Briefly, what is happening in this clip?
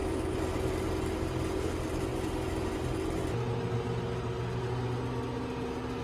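Tractor engine running, heard from inside the cab as a steady drone while it drives across a field.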